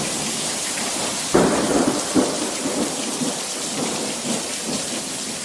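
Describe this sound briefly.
Steady heavy rain with thunder.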